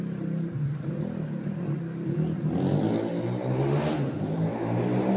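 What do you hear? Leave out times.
A motor engine runs with a steady hum.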